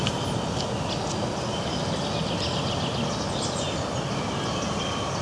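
Outdoor ambience: a steady low rumble with small birds chirping in short, scattered notes above it.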